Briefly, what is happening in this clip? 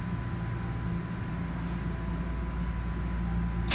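Interior of a TTC Toronto Rocket subway car standing at a station platform: a steady low hum from the train's equipment, with a thin steady whine.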